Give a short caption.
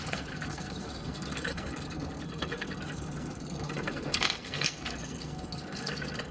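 Jäger KMM wire crimping machine running steadily.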